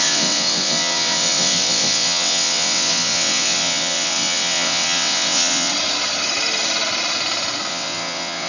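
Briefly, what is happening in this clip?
Norwood LumberMate LM29 portable band sawmill running, its engine driving the band blade through a log with a steady hissing cut.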